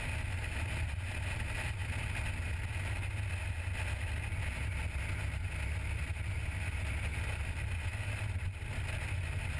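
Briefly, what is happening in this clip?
A 1977 Corvette's V8 cruising steadily, a low rumble under wind and road noise.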